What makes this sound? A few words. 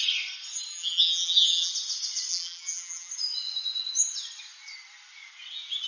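songbird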